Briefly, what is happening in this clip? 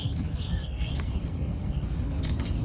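Small birds chirping in many short, high calls over a steady low outdoor rumble.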